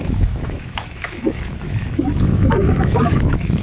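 Handlebar-mounted phone riding on a bicycle over paving slabs: wind buffeting the microphone with a steady rumble, and scattered knocks and rattles as the wheels cross the slab joints.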